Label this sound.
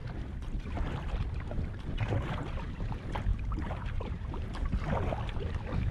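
kayak paddle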